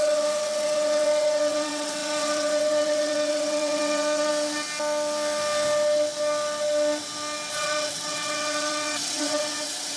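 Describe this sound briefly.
CNC router spindle whining at high speed as its bit carves grooves into a wooden bed panel, with the hiss of the cut.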